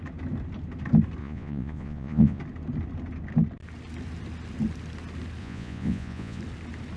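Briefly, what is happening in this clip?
Steady rain falling.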